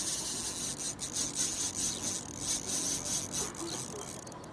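Spinning reel working as a hooked tambacu is played on a bent ultralight rod: a rapid, uneven run of high-pitched rasping strokes that stops shortly before the end.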